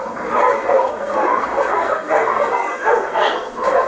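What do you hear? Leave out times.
Several dogs barking and yipping over one another in a continuous chorus.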